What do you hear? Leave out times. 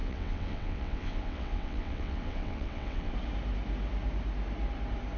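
Tokyo Metro 02 series subway train running at speed, heard from inside a passenger car: steady rumble and rolling noise with faint clicks of the wheels over rail joints.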